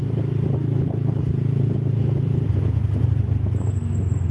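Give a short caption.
Motorcycle engine running steadily under way, a low drone.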